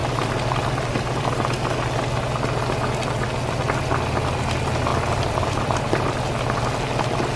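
Spicy goat meat stewing in a frying pan in its blended pepper-and-onion sauce, the liquid bubbling and popping steadily, with a steady low hum underneath.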